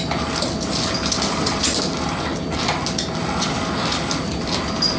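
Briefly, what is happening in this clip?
Irregular light clicks, ticks and scratches from cats pouncing at a motorised under-cover cat toy on a hardwood floor, with a faint steady tone underneath.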